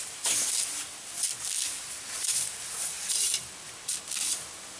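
Long-handled garden tool digging into soil: short crunching scrapes of the blade, about once a second at an irregular pace.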